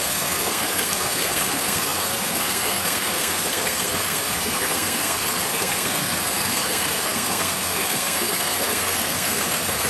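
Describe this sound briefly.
Small waterfall pouring over boulders into a rocky pool: a steady rush of splashing water.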